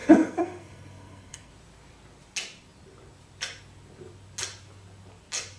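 A person gulping water from a tumbler, with loud swallows about a second apart, five in all, the first faint.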